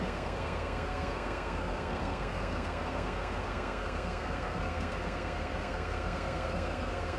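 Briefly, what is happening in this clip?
A large mobile crane's diesel engine running steadily with a low drone as it hoists a bascule bridge leaf.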